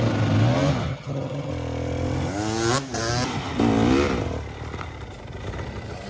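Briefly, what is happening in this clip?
Enduro dirt bike engine revving hard in repeated bursts, rising and falling, as it is forced up a steep climb under heavy load.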